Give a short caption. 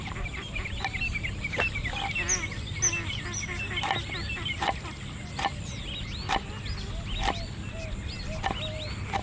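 Kitchen knife chopping garlic cloves on a wooden cutting board, about a dozen sharp knocks at uneven intervals. Birds chirp and call steadily behind the chopping.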